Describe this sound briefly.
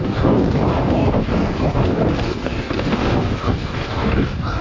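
Enduro motorcycle running hard along a trail, its engine rising and falling under heavy wind buffeting on the microphone, with many short knocks and rattles from the bumps.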